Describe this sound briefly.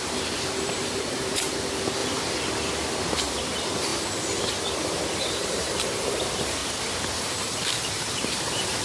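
Steady outdoor background ambience among trees, an even hiss.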